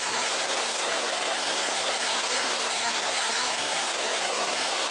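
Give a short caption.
Water pouring over a river weir right in front of the microphone: a steady, even rush with no break.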